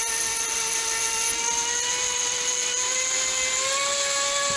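Eachine E160 RC helicopter's electric motors whining on the bench, the pitch rising slowly and steadily as the throttle is eased up.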